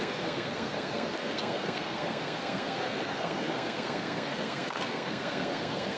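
Steady rush of a river flowing over rocks, with one sharp click about four and a half seconds in.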